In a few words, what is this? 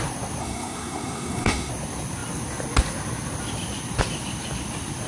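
taps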